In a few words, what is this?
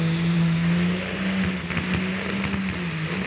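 diesel truck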